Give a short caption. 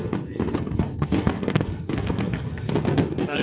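Aerial fireworks display.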